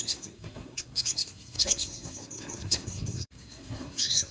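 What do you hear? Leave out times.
Sunbird (sogon) calling in a cage: bursts of rapid high chirps and fast trills, broken by short sharp notes, with wing flutters as it moves between perches.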